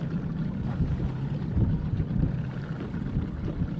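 A small boat's outboard motor running steadily at low trolling speed, a low even hum.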